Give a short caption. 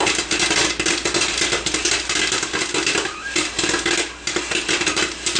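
Popcorn popping inside a Whirley Pop aluminium stovetop popper as its hand crank is turned, the stirring gear and kernels rattling in the pot.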